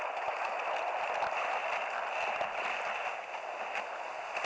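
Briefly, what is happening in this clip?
Surf rushing and splashing around a sit-on-top kayak being paddled in through breaking waves, growing louder.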